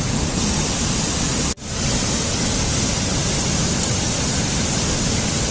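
Rushing water of a rocky forest stream cascading over small falls: a steady, dense hiss. It drops out for an instant about one and a half seconds in.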